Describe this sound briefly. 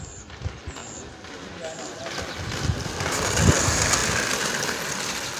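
Inline skate wheels rolling on an asphalt road, a continuous rough rolling noise with small ticks and scrapes.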